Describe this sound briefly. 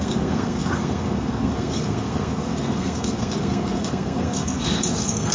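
A schnauzer and a kitten play-fighting on a bed blanket: soft scuffling and rustling.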